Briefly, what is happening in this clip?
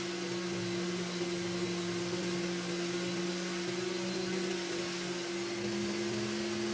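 Electric random orbital sander running steadily as its round pad sands the willow blade of a cricket bat. Its hum wavers in pitch a couple of times.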